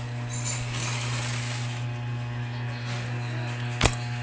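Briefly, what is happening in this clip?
Steady low electrical hum.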